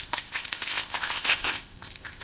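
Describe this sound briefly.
Foil wrappers of trading-card packs (2021 Panini Chronicles Baseball) being torn open and crinkled by hand, in repeated irregular bursts of rustling.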